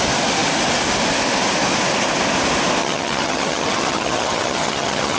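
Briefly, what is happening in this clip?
Steady rushing hiss of surf breaking on a flat sandy beach, with no single wave crash standing out.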